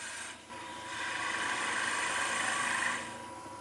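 Skew chisel cutting a small lime spindle on a wood lathe: a hissing shaving sound that gets louder from about a second in until just past three seconds, over the lathe's steady running with a thin steady tone.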